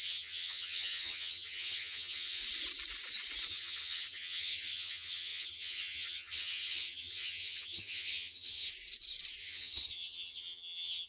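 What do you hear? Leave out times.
Swiftlet calls: a continuous high-pitched chirping twitter that swells and fades in quick, evenly repeated pulses.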